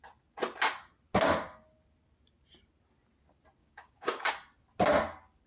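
A small ball striking an over-the-door mini basketball hoop and the door: two shots about four seconds apart, each a few light knocks ending in a heavier thud, the first with a brief ring after it.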